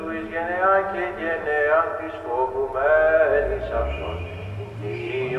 Επαρ.Οδ. Φιλώτας - Άρνισσα, Αντίγονος 530 70, Ελλάδα - Midnight Church Mass
Record by: Alexandros Hadjitimotheou
10 August 2021, 00:30